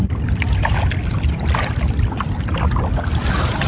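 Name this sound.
motor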